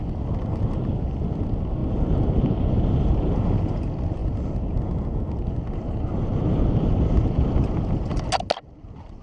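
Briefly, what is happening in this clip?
Mountain bike riding fast down a dirt singletrack: a steady rush of wind buffeting the camera's microphone mixed with tyre rumble and rattling from the bike.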